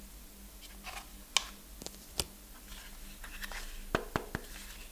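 Hands handling a coiled USB-C cable and cardboard phone packaging: light rustles and sharp taps and clicks, with a quick run of three taps toward the end. A low steady hum sits underneath.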